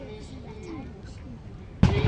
Fronleichnamsprozession der Rheinschiffe, Mülheimer Brücke, Köln, 22.Mai.2008, 11:30
Die Schiffe treiben stop & go stromabwärts, mit dem Heck voran, Bug gegen die Strömung. Gebete, Gesänge, Geschütze...
22 May, 11:30